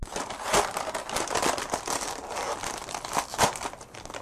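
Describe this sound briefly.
Plastic potato-chip bag crinkling and crackling as it is opened and handled.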